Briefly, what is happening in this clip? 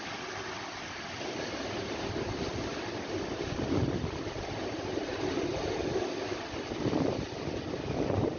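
Tropical-storm wind and heavy rain in a steady rush.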